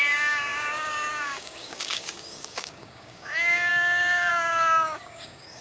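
Domestic cat giving two long, drawn-out meows about two seconds apart, with a few faint clicks in between.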